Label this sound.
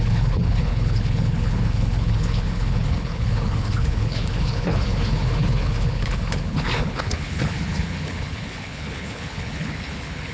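rain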